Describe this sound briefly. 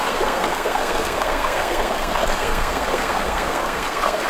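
Small creek running steadily: an even rush of flowing water.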